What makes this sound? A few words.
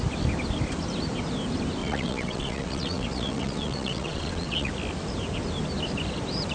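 birds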